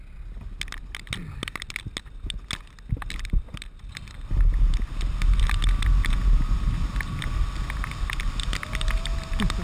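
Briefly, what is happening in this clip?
Plastic sled towed over snow.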